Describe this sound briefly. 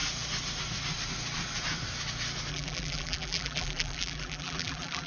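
Truck engine idling steadily.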